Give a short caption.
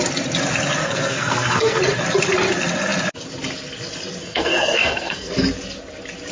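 Kitchen tap running into a stainless steel sink while a pot is scrubbed with a brush under the stream.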